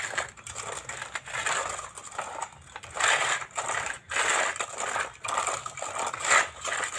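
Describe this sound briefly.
Plastic toy front loader pushed through sand on a concrete floor, its bucket and wheels scraping gritty sand in irregular strokes, with small knocks of hard plastic.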